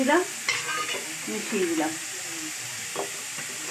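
Leafy greens and potato pieces sizzling in a metal kadai as a metal spatula stirs and scrapes them, with a few short clicks of the spatula on the pan. A brief rising pitched sound at the very start is the loudest moment.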